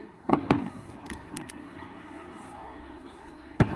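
Aerial fireworks shells bursting: two loud bangs close together about half a second in, a few fainter pops after them, and another loud bang near the end.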